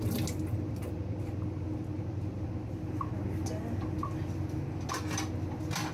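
Kitchen dishes and cutlery clattering: a handful of separate clinks and knocks, a couple near the start and several more in the last few seconds, over a steady low hum.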